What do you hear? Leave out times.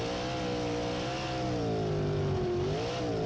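Race car engine running hard, heard from the cockpit.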